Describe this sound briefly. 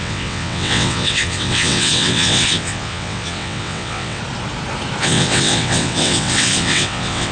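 Cable assemblies with grey plastic-hooded D-sub connectors being handled.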